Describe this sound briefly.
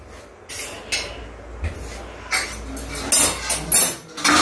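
A steel spoon clinking and scraping against stainless steel plates and a cooking pan as noodles are served out, in a run of irregular sharp clinks.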